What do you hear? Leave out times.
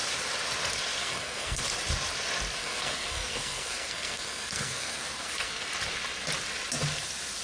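Beef and red curry paste sizzling in hot oil in a wok, stirred with a slotted spatula that scrapes and knocks against the pan. The sizzle slowly grows quieter.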